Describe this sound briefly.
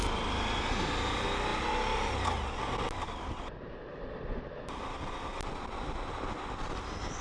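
Motorcycle riding heard from a camera on the bike: steady engine and rushing road and wind noise.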